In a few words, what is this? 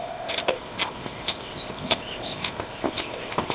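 knife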